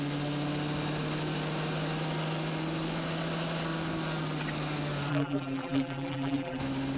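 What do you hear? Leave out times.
Small go-kart engines running around a track, their pitch rising and falling as they accelerate and ease off.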